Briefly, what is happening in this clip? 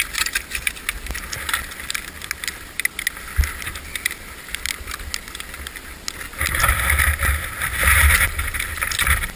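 Ice climber's axes and crampons striking and scraping snowy ice and rock, with clinks of metal gear.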